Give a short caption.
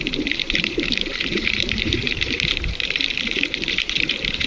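Underwater sound over a rocky reef: a steady dense crackle of tiny clicks.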